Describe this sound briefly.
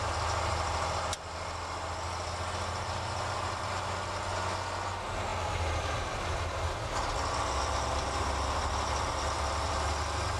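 Inside the cab of a 1977 Volvo F88 lorry on the move: its diesel engine running with road noise, the engine note dipping and rising several times.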